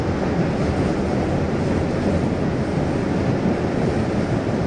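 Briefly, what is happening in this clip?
A 2007 Siemens MBTA Blue Line subway car running along the track, heard from inside the car: a steady rolling noise of wheels on rail and the running gear.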